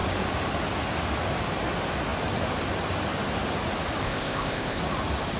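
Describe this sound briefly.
Artificial waterfall pouring into a rock pool: a steady, loud rush of falling water.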